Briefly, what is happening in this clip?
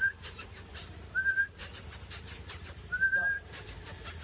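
Three short, high, pure whistles.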